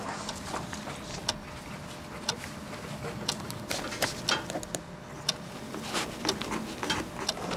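Pens scratching and tapping on notebook paper: faint, irregular clicks and scratches of several people writing out math working.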